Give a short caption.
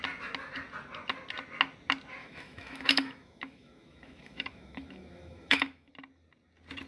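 Irregular clicks, taps and scraping of plastic as a knife works the ring off the neck of a plastic bottle.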